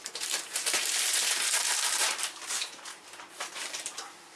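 Plastic bag rustling and crinkling as a camcorder box is pulled out of it. The crinkling is dense for the first two and a half seconds or so, then thins to a few lighter crackles and taps as the box is handled.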